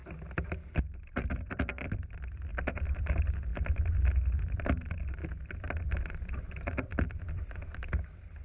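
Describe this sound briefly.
Sailing catamaran under way: wind rumbles on the camera microphone while water rushes and slaps along the hulls, with scattered small knocks.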